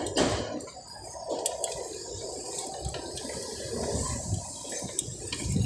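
Bicycle tyres rolling fast over wet pavement, a steady watery hiss and splash of spray.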